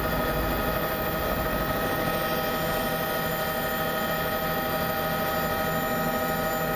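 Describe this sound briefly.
Helicopter's turbine whine and rotor beat heard from inside the cabin, loud and steady, as it lifts off from the canyon floor and climbs.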